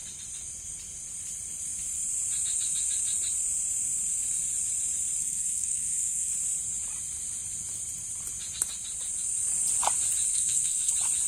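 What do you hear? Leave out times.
Night insect chorus: a steady high-pitched drone that swells and fades in long slow waves, with a softer chirring beneath it and a few short, sharp clicks.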